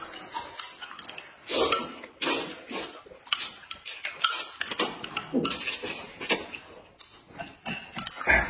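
Close-up eating noises: noodles slurped up in irregular bursts and chewing, with a spoon clinking in a glass mug. A dull bump about eight and a half seconds in.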